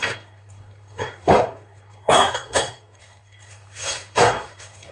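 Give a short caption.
Kitchen utensils knocking and clinking.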